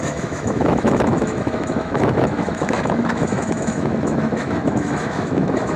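Off-road vehicle driving over a muddy, rutted dirt track: engine and road noise with wind buffeting the microphone at the open side window.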